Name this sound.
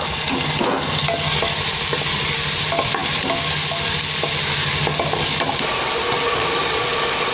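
frying food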